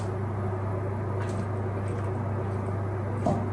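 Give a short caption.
A steady low hum in a kitchen while eggs cook in a pan.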